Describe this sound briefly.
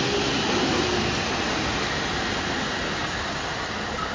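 Mariazellerbahn narrow-gauge train running on the rails.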